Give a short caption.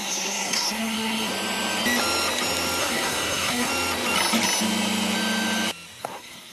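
Tevo Tornado 3D printer printing, its stepper motors whining in tones that shift in pitch as the print head changes moves, over a steady rush of fan noise.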